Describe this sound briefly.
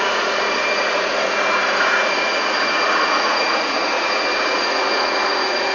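Robot vacuum cleaner running steadily: an even whirring of its motor and brushes with several steady high-pitched whines, broken by a few brief sharp clicks.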